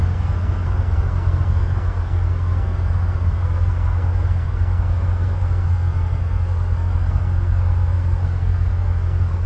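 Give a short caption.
Road traffic at an intersection, with a steady low rumble throughout.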